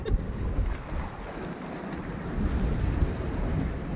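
Strong squall wind buffeting the microphone over the rush of sea and waves around a small sailboat under way. The gusts ease about a second in and build again about two and a half seconds in.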